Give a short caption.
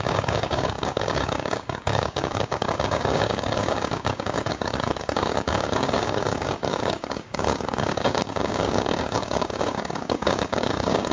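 Ten 160-shot 12mm blue-tail roman candle barrages, a low-noise type, firing together: a dense, continuous rattle of small launch pops that merge into one steady noise.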